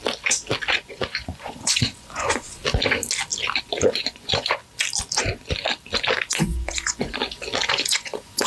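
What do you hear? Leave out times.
Close-miked wet chewing and mouth sounds of someone eating creamy shrimp fettuccine alfredo.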